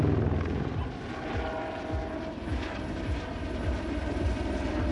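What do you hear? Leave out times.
Eurocopter EC120B Colibri single-turbine helicopter flying aerobatics overhead, its rotor beating in a fast, even pulse.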